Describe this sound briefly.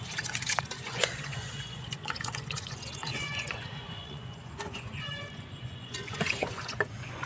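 Water trickling from a plastic bottle into a metal pot while a handful of live snails is scrubbed by hand in it, the shells clicking and clattering against each other and the pot.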